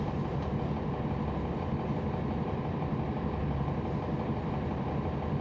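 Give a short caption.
Interior sound at the back of a NABI 40-foot transit bus: its Cummins ISL9 diesel engine and driveline give a steady low rumble with level engine tones.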